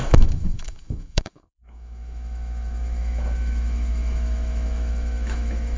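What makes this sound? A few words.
human cry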